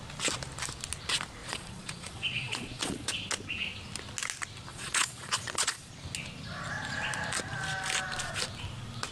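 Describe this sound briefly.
Large kitchen knife chopping through a cooked lobster's shell onto a wooden cutting board.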